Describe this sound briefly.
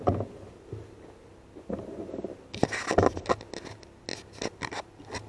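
Handling noise picked up by a night-vision camera mounted on an air rifle's scope.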